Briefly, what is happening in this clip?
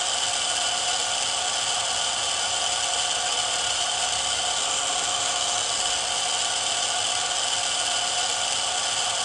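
Keystone K-615 Super 8 film camera running with its shutter release locked on: the steady whir of its electric motor and film drive.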